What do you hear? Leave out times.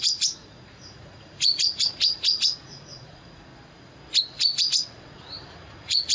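Female brown-throated sunbird calling.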